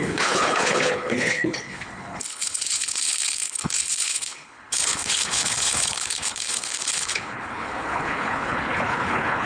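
Steel pipe clanking and ringing as it is handled against the hull, then a MIG welder's arc crackling and sizzling in two runs of a couple of seconds each as the pipe rail is tack-welded, followed by a steady rushing noise.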